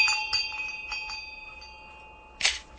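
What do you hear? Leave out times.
Sharp mechanical clicks.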